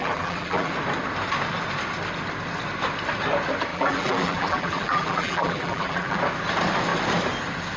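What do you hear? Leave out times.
Hydraulic crusher jaws on a high-reach demolition excavator crunching through reinforced concrete, with irregular sharp cracks and snaps as slabs break and rubble falls. The machine runs steadily underneath.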